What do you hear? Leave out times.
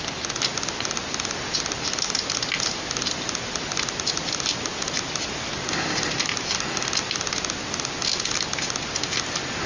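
Origami paper crinkling and rustling as the fingers fold and press it, with many small sharp crackles scattered throughout.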